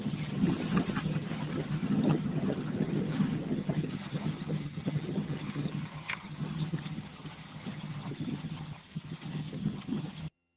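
Footsteps crunching irregularly on loose rock and gravel as people walk down a scree slope.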